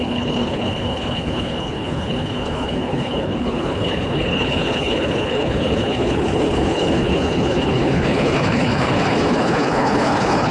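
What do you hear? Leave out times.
A line of coupled diesel locomotives running light at slow speed: a long, high, steady wheel squeal that drifts slowly in pitch, over a low engine hum.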